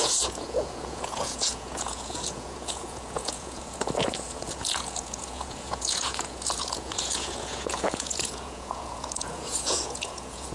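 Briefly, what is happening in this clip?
Close-miked eating sounds of soft matcha mille-crêpe cake: sticky mouth clicks, smacks and chewing in irregular short bursts, with now and then a light scrape of a fork cutting through the cake on the plate.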